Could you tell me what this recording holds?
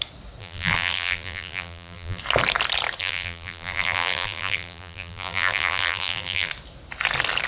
Fleshy Pasta Stirring Sounds
This meal of pasta with tomato sauce sounded fleshy, so I decided to record it. Sometimes you can hear the wooden spoon hit the pan. In the end, I even drop some of the past imitating a squish and a splash. Recorded using a phone and a lapel microphone.